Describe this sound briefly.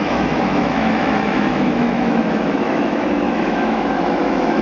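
Several auto race motorcycles running together at race speed, their engines blending into one loud, steady drone.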